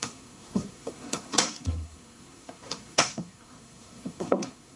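Paradigm Monitor Surround speaker cabinet being handled and turned on a wooden tabletop: a scatter of light knocks, taps and clicks, with one dull thump about two seconds in.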